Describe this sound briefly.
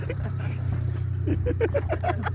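Honda Civic's four-cylinder engine held at steady revs in a burnout, a front tyre spinning and squealing.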